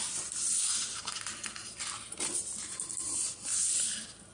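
Thick pages of a hardcover comic book being flipped by hand: a soft paper swish about a second in and another near the end, with light rustling between.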